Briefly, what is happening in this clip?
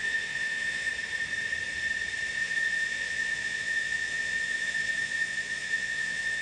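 F-16 fighter jet's engine idling on the ground: a steady high-pitched turbine whine over a constant rushing hiss.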